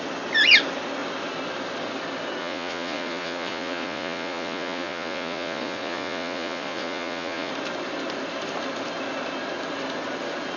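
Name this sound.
cockatiel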